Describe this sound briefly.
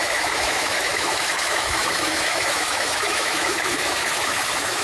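A small muddy stream running steadily, a continuous rush of flowing water.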